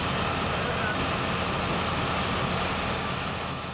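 Steady low engine hum over street noise, as of a van idling, beginning to fade near the end.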